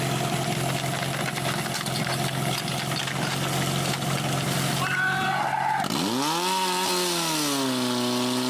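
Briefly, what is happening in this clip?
Portable fire pump engine running steadily.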